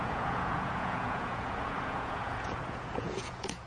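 A steady rushing background noise that eases off near the end, then a few small knocks and one loud, sharp click a little over three and a half seconds in, as the camera is handled.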